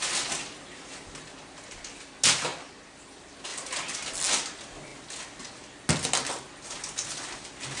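Kitchen handling noises: rustling with two sharp knocks, one about two seconds in and another, followed by a few quick clicks, about six seconds in, as food items are moved in and out of an open refrigerator.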